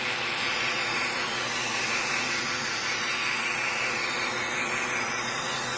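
xTool S1 20W enclosed laser engraver running while it engraves text into a wooden plaque: a steady whir with an underlying hum. The higher hiss eases a little near the end.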